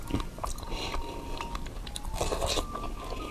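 Close-miked biting and chewing of a fresh strawberry: a quick, irregular string of small crackles and mouth smacks.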